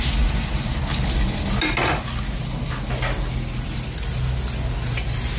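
Battered banana fritters frying in hot oil in a pan on a gas stove, a steady sizzle. A few clicks of kitchen utensils sound over it, the loudest about one and a half seconds in.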